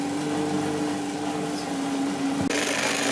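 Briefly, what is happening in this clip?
Optikotechna Opefon 16mm film projector running, its mechanism chattering over a steady hum.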